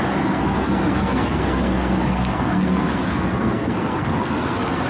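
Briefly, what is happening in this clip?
Steady road traffic noise with a faint engine hum, and a few small clicks over it.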